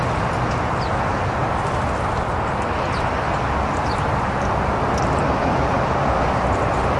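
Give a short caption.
Scattered brief, high chirps from small songbirds over a steady, even background hiss.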